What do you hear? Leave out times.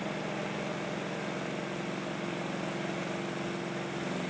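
Big farm tractor's diesel engine idling steadily.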